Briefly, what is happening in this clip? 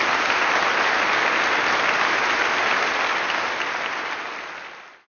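Audience applauding steadily after an orchestral performance.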